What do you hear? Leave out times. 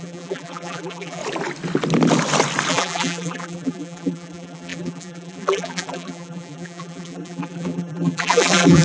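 Water splashing and knocks against a kayak as a hooked smallmouth bass is brought alongside and landed by hand.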